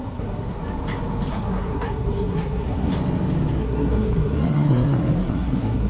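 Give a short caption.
MAN NG 323 articulated city bus running.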